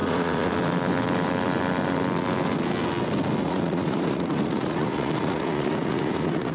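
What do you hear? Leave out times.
Yamaha R3's 321 cc parallel-twin engine at race pace, its pitch climbing and dropping several times with sudden steps at the gear changes as the bike accelerates and slows for corners, over a steady wind rush.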